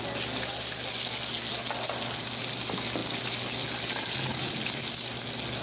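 Sablefish (black cod) fillets sizzling steadily in hot sesame oil in a frying pan over a medium-high flame, just turned to the skin side after searing the flesh side.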